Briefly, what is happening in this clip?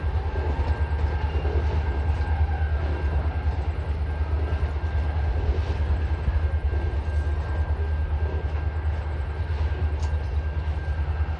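Container freight train wagons rolling past with a steady low rumble and faint wheel clicks.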